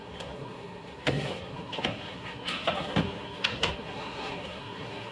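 Electrician's fish tape being worked from its reel up through a wall cavity: a run of sharp knocks and scraping rattles, about six of them between a half and three and a half seconds in, over a steady hiss.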